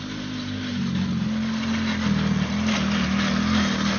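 Small youth ATV's engine running as it is ridden, growing louder about a second in as it comes closer, its pitch wavering with the throttle.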